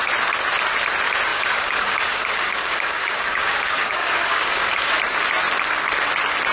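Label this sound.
audience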